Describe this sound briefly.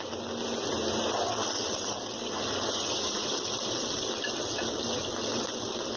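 T-bone steak sizzling as it browns in hot avocado oil in a nonstick frying pan.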